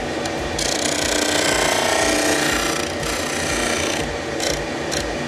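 Disc sander running, with a wooden board pressed against the spinning sanding disc to round off its corner up to a pencil line. The sanding noise swells from about a half to two and a half seconds in, then eases as the pressure lets off, over the steady hum of the motor.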